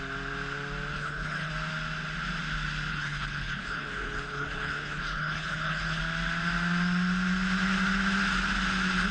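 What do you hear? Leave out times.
Honda CBR600RR's inline-four engine running under way, its note slowly climbing and easing with the throttle and jumping in pitch a few times.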